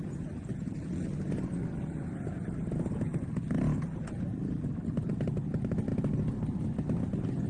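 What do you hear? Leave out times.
Trials motorcycle engine running at low revs with a fast, even chug.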